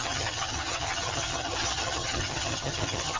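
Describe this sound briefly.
Wire whisk beating thin besan batter in a steel pot: a continuous scraping and clattering of wire against metal and batter.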